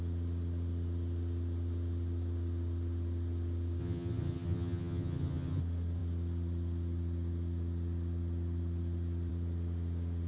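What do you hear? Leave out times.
Propeller aircraft in level flight, heard from inside the passenger cabin: a loud, steady low propeller drone with a few steady humming tones above it, unchanging throughout.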